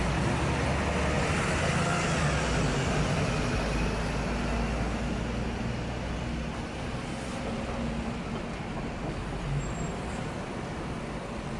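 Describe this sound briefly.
City street traffic: diesel city buses and a delivery truck driving past close by, engines running and tyres on the road.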